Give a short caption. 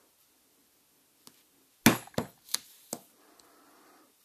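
Heavy plastic-head mallet striking a steel hole punch through a leather collar strap.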